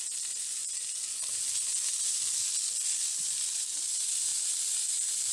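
Onion, capsicum and carrot strips sizzling in oil in a frying pan while a spatula stirs them. The sizzle gets louder about one and a half seconds in.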